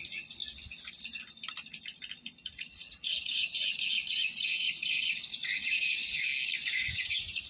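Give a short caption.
Insect chorus.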